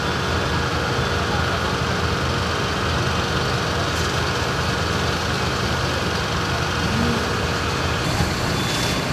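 Fire engines' diesel engines and water pumps running steadily: a low, even drone with a faint constant whine. A brief hiss comes near the end.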